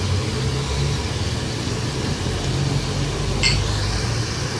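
Beef and spice masala with fresh yogurt sizzling steadily in an aluminium pressure cooker pot over a gas flame, with a single sharp clink against the pot about three and a half seconds in.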